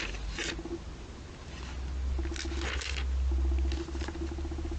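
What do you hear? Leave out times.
Glossy catalogue pages flipped by hand: faint, scattered paper flicks and rustles, several in a row.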